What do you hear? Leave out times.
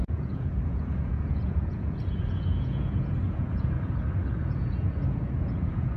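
Outdoor park ambience.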